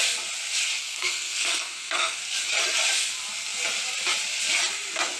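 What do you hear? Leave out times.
Soaked moong dal being roasted in oil in a metal pot: a steady sizzle with a spoon stirring and scraping, its strokes giving repeated irregular clicks against the pot.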